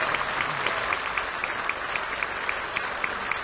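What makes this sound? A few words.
audience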